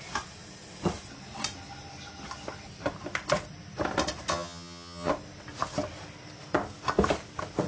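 Hand mixing and kneading roti dough in a stainless steel bowl: irregular knocks and scrapes of fingers and dough against the metal bowl.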